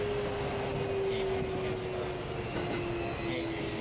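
Mitsubishi IGBT-VVVF inverter and traction motors of a Keikyu 1500 series train, heard inside the passenger car: a steady whine that slowly falls in pitch over the rumble of wheels on rail. The falling pitch is the sign of the train slowing down.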